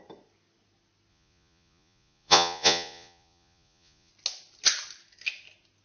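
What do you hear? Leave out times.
A raw egg knocked against the rim of a glass bowl to crack its shell: sharp clinking knocks.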